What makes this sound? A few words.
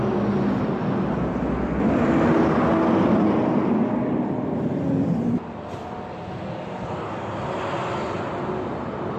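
traffic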